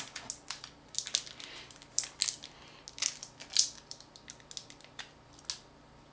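A smartphone being pried apart by hand with a small tool: a run of faint, irregular sharp clicks and crackles, thickest in the middle and stopping about five seconds in.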